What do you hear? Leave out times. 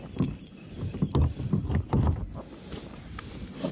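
Irregular knocks and bumps on a plastic fishing kayak's hull and gear while a landed largemouth bass is held and unhooked by hand.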